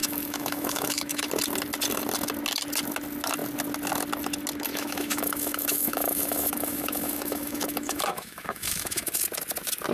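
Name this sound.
metal parts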